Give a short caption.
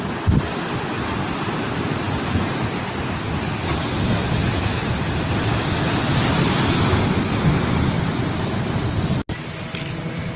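Steady rush of wind and sea water.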